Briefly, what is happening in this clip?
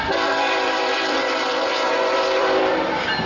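A CSX freight locomotive's multi-chime air horn sounding as the train approaches and passes.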